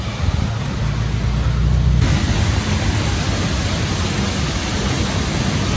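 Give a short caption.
Heavy rain pouring in a summer thunderstorm.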